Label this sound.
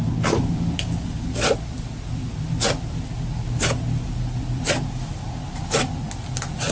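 slime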